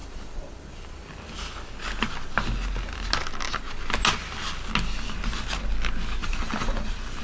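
Handling noise of a paper diary and its notebook cover as an elastic cord is threaded through the pages: paper rustling and rubbing with scattered light clicks, and one sharp snap about four seconds in.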